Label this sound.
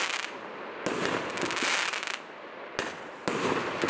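firework cake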